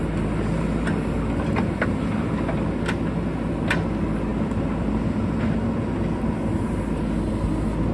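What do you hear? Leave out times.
JCB backhoe loader's diesel engine running steadily at work.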